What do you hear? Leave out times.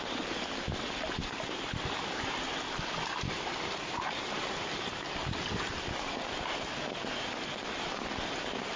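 Steady rain falling, with many individual drops ticking sharply close by, over water running and splashing through a muddy channel into a bamboo fish trap.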